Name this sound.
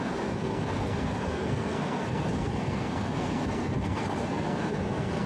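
train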